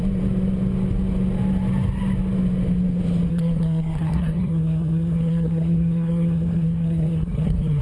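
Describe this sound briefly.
Opel Coupe Turbo's engine running hard under load, heard from inside the cabin as a steady, loud drone.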